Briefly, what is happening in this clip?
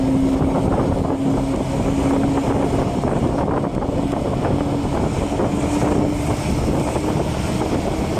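Vintage city bus engine running while the bus drives, heard from on board as a steady drone.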